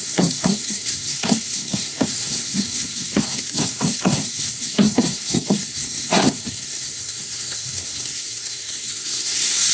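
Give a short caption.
Rice with carrots and peas sizzling in a hot nonstick pan while a wooden spatula stirs and scrapes it, with many short scrapes and clicks.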